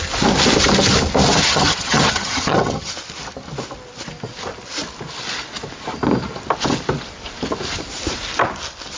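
Footsteps and rustling in dry leaves, with scattered knocks and clanks as a wooden trap door is shoved and shaken between steel T-posts; one sharp knock stands out near the end.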